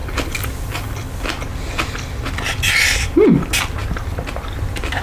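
Mouth sounds of eating: soft chewing clicks, a short airy sip of mango slush through a straw about three seconds in, then a brief falling 'mm'.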